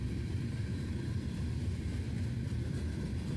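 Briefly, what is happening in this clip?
Covered hopper cars of a freight grain train rolling past, a steady low rumble of steel wheels on the rails.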